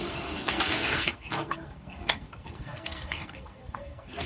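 Water from a garden hose spraying and splashing on concrete as a golden retriever bites at the stream. The steady hiss lasts about a second, then drops to quieter splashing with a few sharp clicks, and flares up again near the end.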